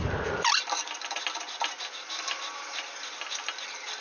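Hands handling a cinema camera mounted on a gimbal: faint scattered clicks and rustles, with one sharper click about half a second in.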